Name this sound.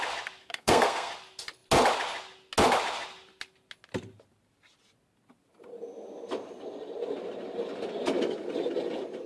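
pistol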